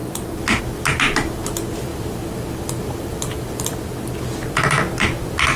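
Computer keyboard keystrokes, faint and sparse: a short group about half a second in and another near the end. These are the key presses of copy and paste shortcuts.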